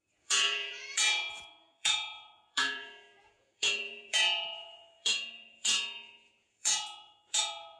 Hitting saucepans of different sizes with a wooden spoon. Raw audio, no edits. May be background noise.